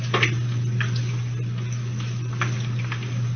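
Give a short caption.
Plantain slices sizzling quietly in hot frying oil in a pan, with a few sharp clicks of a metal fork against the pan as the slices are turned. A steady low hum runs underneath.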